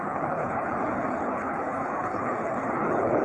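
Jet engine noise of a Boeing 737 climbing out after takeoff: a steady, even rush that swells a little about two and a half seconds in.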